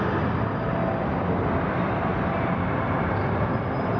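Steady, even din of a large indoor amusement park hall: a wash of ride and machinery noise with no single event standing out.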